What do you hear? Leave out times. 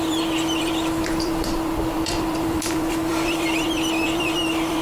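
A metal blade scraping and clicking against a phone logic board.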